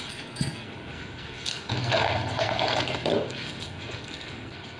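Bangles clinking against each other as they are handled on the wrist, a few separate sharp clinks. A low, steady, drawn-out voice-like sound runs for about a second and a half in the middle.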